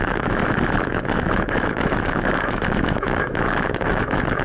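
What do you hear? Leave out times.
Steady rushing noise of riding a bicycle: wind buffeting an action camera's microphone mixed with road and tyre noise.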